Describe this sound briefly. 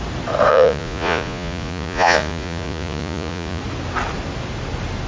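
Palette knife spreading and scraping thick acrylic paint across a stretched canvas, in about six short strokes at uneven intervals.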